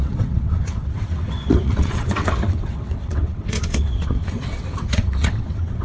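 Scattered light metallic clicks and knocks of hand work on a Nissan 240SX's rear axle and differential, as the axle is pressed in and rotated off the diff's output shaft. There is a sharper knock about one and a half seconds in and a cluster of clicks later on, over a low steady hum.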